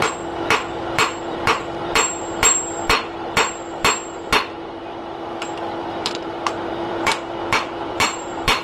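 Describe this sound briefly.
Blacksmith's hammer striking a hot wrapped-eye axe blank on a steel anvil to even out its cheeks.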